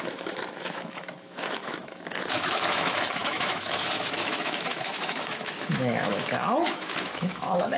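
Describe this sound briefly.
Plastic zip-top bag crinkling and rustling as gypsum cement powder is shaken out of it into a plastic mixing bowl.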